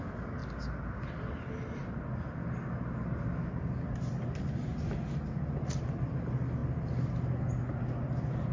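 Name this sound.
vehicle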